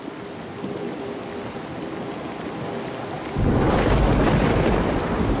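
Steady heavy rain, then a loud clap of thunder about three and a half seconds in that rumbles on, slowly easing.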